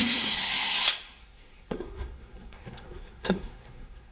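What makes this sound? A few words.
power tool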